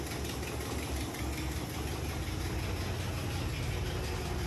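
1986 Chevrolet Caprice engine idling steadily with a loud low rumble, with an exhaust leak that the owner puts down to a failed donut gasket in the exhaust.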